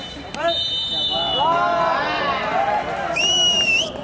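Spectators chattering at a football ground, with thin whistle tones about a second in and a louder, shrill referee's whistle blast near the end.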